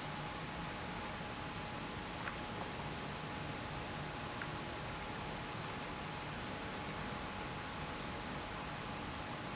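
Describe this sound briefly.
A steady, unbroken, high-pitched insect-like trill, with a faint steady tone beneath it.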